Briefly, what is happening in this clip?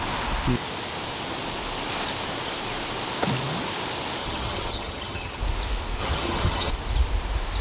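Outdoor ambience: gusts of wind buffeting the microphone, with short high bird chirps and scattered small clicks.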